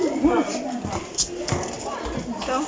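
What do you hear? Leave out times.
Indistinct voices of several people talking and calling.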